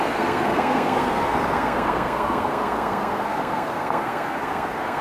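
Steady outdoor urban background noise, like distant traffic, with no distinct events.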